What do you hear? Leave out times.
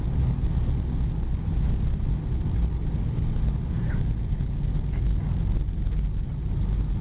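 A 1947 Bombardier snowmobile running steadily under way, heard from inside its cabin as a loud, even, low drone.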